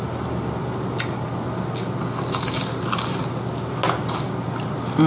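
A crisp bite into a fried egg roll with a crunchy crackle about two and a half seconds in, followed by chewing and a few small clicks. Near the end there is a short hum that falls in pitch.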